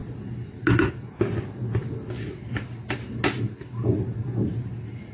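Kitchenware knocking and clinking as semolina cake batter is poured from a mixing bowl into a glass baking dish: one sharp knock about half a second in, then lighter taps and clinks, over a low steady hum.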